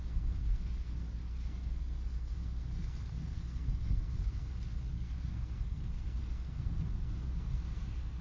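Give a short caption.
Steady low rumble inside a car driving on a wet road in heavy rain, with rain hitting the windscreen and wet tyre noise.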